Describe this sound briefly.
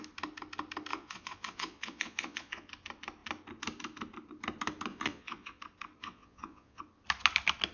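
Typing on mechanical keyboards: first an Epomaker TH66 with Gateron Pro Yellow linear switches, quieter and softer.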